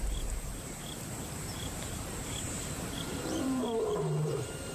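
A distant male lion roaring, its territorial roar announcing ownership of the pride. The loudest call comes about four seconds in, over a faint high chirping repeated about three times a second.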